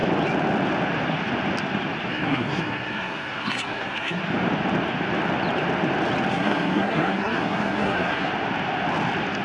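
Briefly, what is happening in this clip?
Steady rushing outdoor background noise picked up by the nest camera's microphone, with a few faint high chirps.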